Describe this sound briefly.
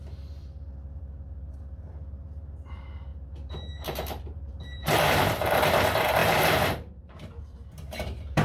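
Clicks and knocks of hand tools on the front fender bolts inside a VW Beetle's wheel arch, with two loud noisy bursts.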